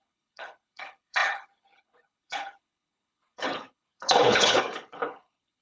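A serving utensil knocking and scraping against a frying pan as sauce is scooped out onto a plate of pasta: several short clinks, then a longer, louder scrape and clatter about four seconds in, followed by one more knock.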